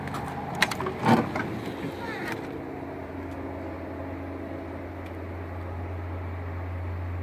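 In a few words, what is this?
engine hum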